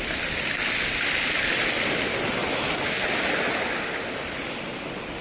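Sea waves washing onto the beach, with a wave breaking and hissing up the shore about two and a half seconds in, then dying down. A brief gust of wind rumbles on the microphone at the start.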